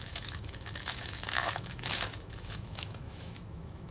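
Foil trading-card pack wrapper crinkling and tearing as it is opened, with cards rustling as they are pulled out; the loudest rips come about a second and a half and two seconds in.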